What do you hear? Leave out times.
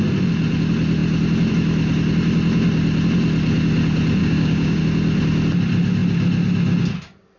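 Freshly rebuilt Honda CBR1000 inline-four motorcycle engine running steadily at idle with new pistons and rings, sounding healthy and smooth.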